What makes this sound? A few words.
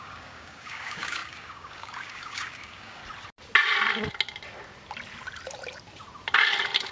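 water splashing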